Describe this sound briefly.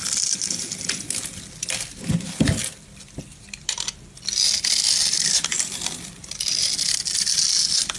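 Utility knife blade cutting through a scored bar of dry soap. Small soap cubes crackle and crunch off it as it goes, in a series of short scraping strokes with brief pauses between them.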